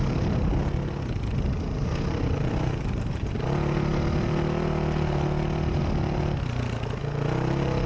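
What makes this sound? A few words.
tractor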